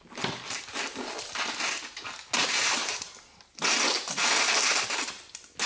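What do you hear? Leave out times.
Thin plastic soda bottle crinkling and crackling in repeated bursts as it is gripped and drunk from.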